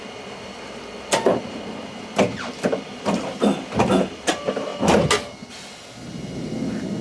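Interior of a streetcar standing at a stop: a string of sharp clicks and knocks, then a steady hum that swells near the end.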